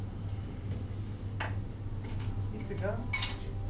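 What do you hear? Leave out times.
Countertop blender running steadily, blending soaked cashews and water into a cashew cream.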